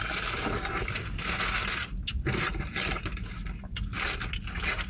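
Paper sandwich wrapper rustling and tearing as it is peeled back from a pita: a continuous rustle for about two seconds, then shorter, scattered rustles.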